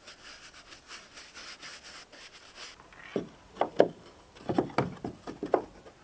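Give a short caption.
A hammer driving nails into wooden boards.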